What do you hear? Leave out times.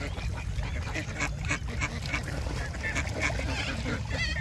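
Geese honking, with duck calls among them, in repeated short calls.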